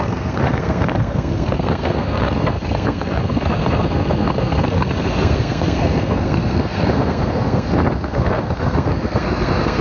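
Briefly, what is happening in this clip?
John Deere 5625 tractor's diesel engine running steadily under load as it pulls a tine cultivator through stubble.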